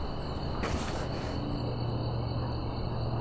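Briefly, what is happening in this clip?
Summer meadow ambience: insects chirring in a steady high drone.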